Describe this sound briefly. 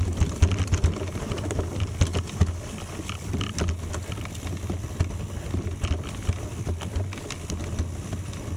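Gravel bike rolling over a gravel road: a steady low rumble with many small scattered clicks and crunches from the tyres on loose stones.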